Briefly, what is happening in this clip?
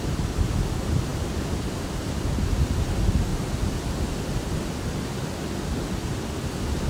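Waterfall pouring into its plunge pool: a steady, even rush of water.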